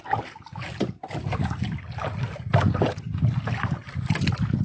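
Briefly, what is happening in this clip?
Wind buffeting the microphone and water slapping against the hull of a small outrigger boat, uneven and gusty throughout, with scattered knocks.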